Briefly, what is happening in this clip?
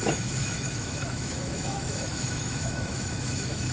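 A steady low rumble of background machinery.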